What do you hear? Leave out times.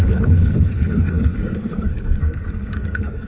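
Scuba diver breathing through a regulator, heard underwater.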